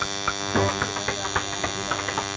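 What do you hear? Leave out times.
Coil tattoo machine buzzing steadily as the needle works on skin.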